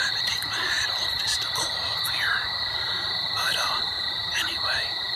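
Evening insect chorus: a steady high-pitched drone with a second, lower steady tone under it, and short sliding calls breaking in about once a second.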